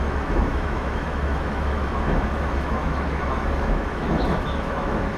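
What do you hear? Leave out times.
Running sound inside a JR Central 373 series electric multiple unit's KuMoHa motor car: a steady rumble of wheels and running gear on the rails.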